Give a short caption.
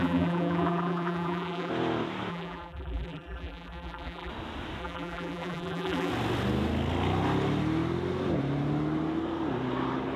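Sports cars, chiefly the Mercedes-AMG SL63 with its 4.0-litre twin-turbo V8, accelerating hard in several separate passes: the engine note climbs in pitch and drops back at each upshift, over and over.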